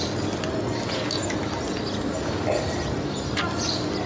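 Hands mixing and squeezing crumbly flour dough in a stainless steel bowl: a soft rustling with a few light clicks against the bowl. Faint short bird chirps sound in the background.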